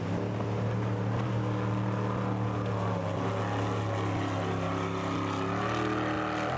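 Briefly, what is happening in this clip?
Racing jet boat's engine running hard, its pitch rising and falling several times as the throttle is worked.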